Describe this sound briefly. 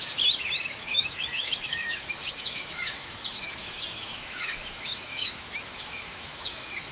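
A chorus of many small birds chirping and twittering.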